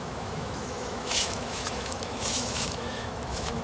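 Honeybees buzzing faintly and steadily around an open hive as frames of bees are moved over, with a couple of brief rustling noises about a second in and again around two and a half seconds.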